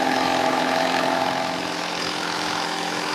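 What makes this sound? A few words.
power drill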